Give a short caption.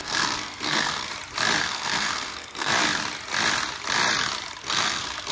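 Hitachi rotary hammer drill switched on and running free in the hand.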